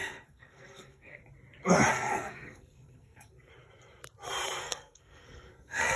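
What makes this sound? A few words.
breathing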